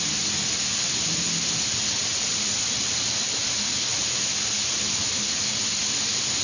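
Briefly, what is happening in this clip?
Steady high-pitched drone of an insect chorus from the streamside vegetation.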